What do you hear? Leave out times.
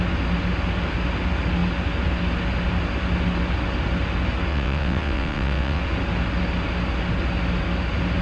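Steady low background hiss with a constant low hum and no distinct events: room tone.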